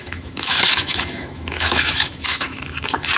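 Sheets of a sticker book being turned and handled: stiff paper and glossy sticker sheets rustling and crinkling in a string of short bursts.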